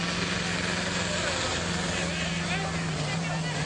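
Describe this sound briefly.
Massey Ferguson 2805 pulling tractor's V8 diesel running at high revs under full load, dragging a weight-transfer sled.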